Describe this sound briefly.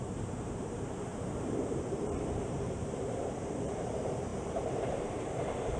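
Airbus A380's four jet engines at take-off thrust.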